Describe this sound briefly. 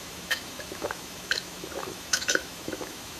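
A person gulping down juice from a glass.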